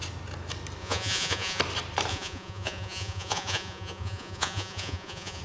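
Small scissors snipping into folded black card: a string of short, faint snips at irregular intervals as small feather-shaped notches are cut along the fold of a paper bird's wing.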